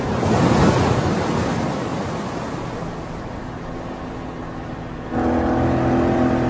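Sea water rushing and washing, swelling to a peak about half a second in and then easing off. A boat's engine then starts in suddenly about five and a half seconds in and runs steadily.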